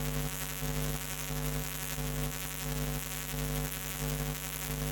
Soundscapes > Other
Light Pattern
Infra red recording of lights, recorded on zoom h2n.